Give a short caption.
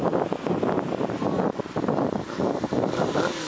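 1992 Suzuki Katana 600's inline-four engine accelerating away, rising in pitch.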